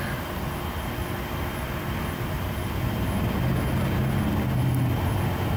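Low hum of a motor vehicle engine, growing louder in the second half.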